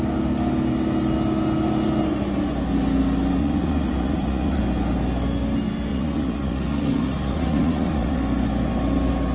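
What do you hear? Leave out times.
Heavy engine running steadily with a deep hum.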